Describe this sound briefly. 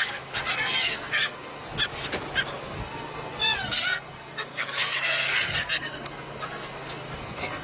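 A flock of laughing gulls calling, many overlapping series of short nasal notes that come in clusters throughout.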